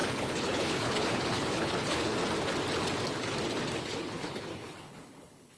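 Members of parliament applauding in a large chamber: loud, dense applause that starts at once and dies away over the last couple of seconds.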